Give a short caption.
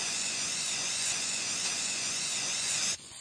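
A pressure-washer snow foam lance spraying with a hiss.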